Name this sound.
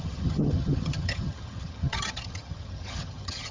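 trowel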